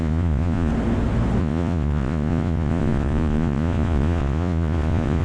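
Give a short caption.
Steady low hum of a Hankyu electric train standing still, its onboard equipment running with a constant droning pitch.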